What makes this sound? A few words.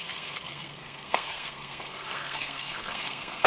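keys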